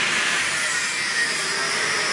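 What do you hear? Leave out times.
Steel-forging workshop sounds: a forging machine's motor hums with steady tones while a red-hot plate is dished under a ball die, with two sharp metal knocks.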